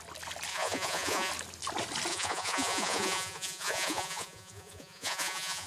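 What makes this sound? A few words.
fish splash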